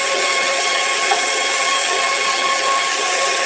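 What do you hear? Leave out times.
CNC router spindle carving an ornamental relief into a wooden panel: a steady high-pitched whine over the hiss of the bit cutting wood.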